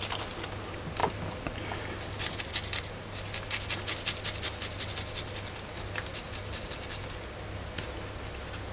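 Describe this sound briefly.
Garlic clove rubbed against a flat metal hand grater, grating it to a pulp.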